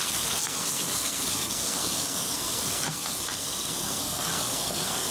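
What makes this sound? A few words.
running water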